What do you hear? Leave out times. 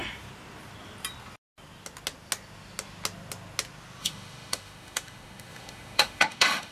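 Eggs being cracked into a stainless steel pot: a string of sharp, irregular taps and clinks as shells are struck with a knife and against the metal pot.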